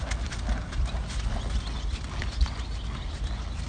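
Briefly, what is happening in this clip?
Horse's hoofbeats on the dirt footing of a round pen as it lopes under a rider: an uneven run of soft thuds and knocks.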